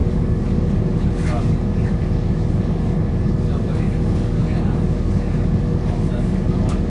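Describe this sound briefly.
Interior of a Class 170 Turbostar diesel multiple unit on the move: a steady low drone from the underfloor diesel engine, with a few constant humming tones and the rumble of the wheels on the track.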